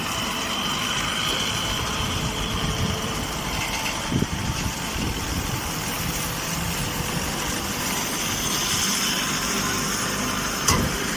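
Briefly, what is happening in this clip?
Baling machinery running steadily.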